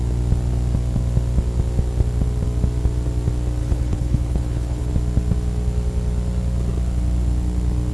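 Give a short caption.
Steady low electrical mains hum with several overtones and a faint crackle on the soundtrack, with no other sound over it.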